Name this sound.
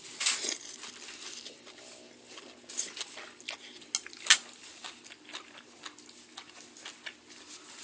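chopsticks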